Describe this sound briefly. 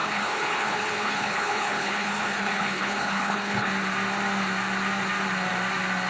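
Cadence Robust 1000-watt blender running steadily at speed, blending chunks of fruit with milk into a smoothie.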